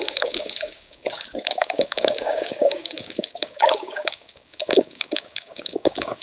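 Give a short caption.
Muffled underwater sound of shallow seawater stirring, with scattered sharp clicks throughout.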